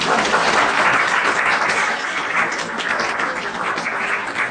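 Audience applauding, starting suddenly and strongest in the first two seconds, then easing a little.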